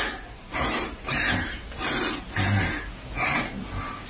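A boy breathing heavily and noisily during an epileptic seizure: a quick, uneven run of loud breaths, roughly one every half second to second.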